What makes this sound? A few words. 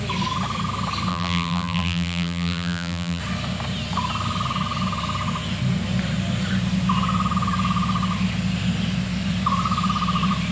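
bird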